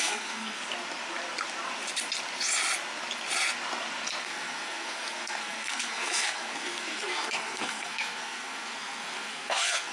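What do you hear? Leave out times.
Wooden chopsticks stirring and lifting ramen noodles in a pot of broth. They make short, irregular swishes, clicks and scrapes against the pot.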